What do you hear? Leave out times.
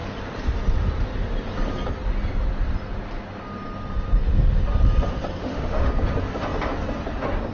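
Caterpillar demolition excavators working the rubble of a collapsed building: diesel engines running with a low rumble while metal and concrete debris clanks and crashes under the buckets and grapples.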